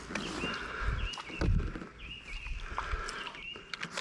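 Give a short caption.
Knocks and clicks of fishing gear and a paddle moving against a plastic kayak hull.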